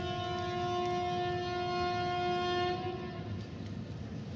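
Electric locomotive's horn sounding one long, steady blast that cuts off about three seconds in.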